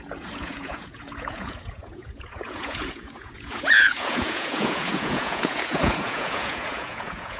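Water sloshing around a person wading waist-deep through a river. About three and a half seconds in there is a sudden loud splash with a brief high squeak, and churning splashes keep on after it.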